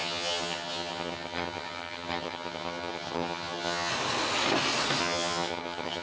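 Craft knife drawn along a steel ruler, slicing through foam board with a scratchy hiss, the longest cut about three and a half to five and a half seconds in, with a few light clicks and taps as the knife and ruler are handled.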